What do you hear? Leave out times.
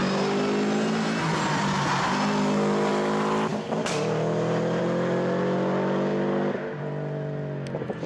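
Subaru Impreza's flat-four engine pulling hard at high revs.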